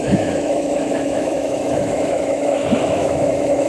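Electric motor of a homemade mini bike built from a Razor E300 scooter whining at a steady pitch while riding, under wind rushing over a helmet-mounted microphone. Two brief thumps, one just after the start and one near three seconds in.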